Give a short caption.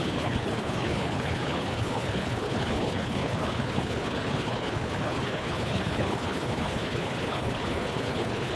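Waterfall cascading over rock: a steady, unbroken rush of falling water.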